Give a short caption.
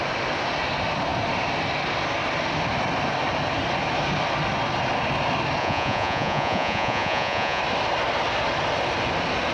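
Boeing 737-800's CFM56-7B turbofan engines on landing approach.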